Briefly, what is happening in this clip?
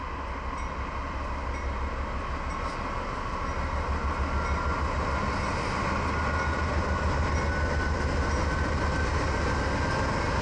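GE C44-9W diesel locomotives hauling a double-stack train, approaching and passing close by and growing steadily louder.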